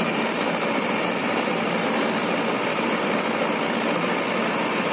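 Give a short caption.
Mahindra combine harvester running steadily as it cuts ripe paddy, a loud, even drone of engine and machinery with no breaks.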